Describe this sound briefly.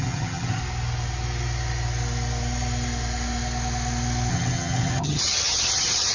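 An engine-swapped car's engine idling steadily with a deep, even note.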